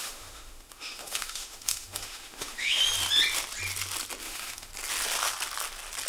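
Crinkling and rustling of a parcel's plastic wrapping and packing tape as it is cut open with scissors, with a scatter of short sharp clicks.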